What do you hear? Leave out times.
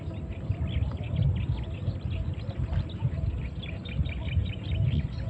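Birds chirping all around in many short, quick calls, over a low uneven rumble.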